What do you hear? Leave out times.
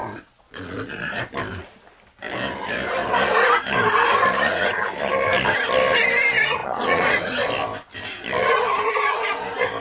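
Pigs squealing loudly and almost without pause: long, wavering, high calls.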